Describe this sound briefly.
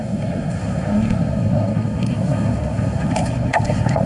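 Gill net being paid out over the side of a wooden canoe.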